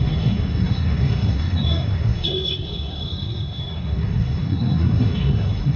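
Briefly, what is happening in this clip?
Street traffic noise: a steady low rumble of passing vehicles.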